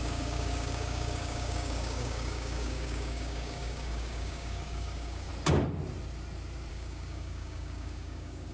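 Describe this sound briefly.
A 2001 Honda Prelude's four-cylinder engine idling steadily shortly after a cold start.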